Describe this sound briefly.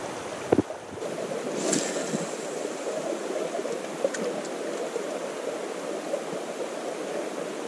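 Steady rushing of flowing river water.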